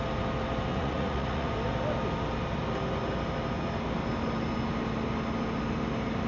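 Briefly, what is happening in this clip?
Steady, unchanging mechanical drone with a constant low hum, like idling machinery.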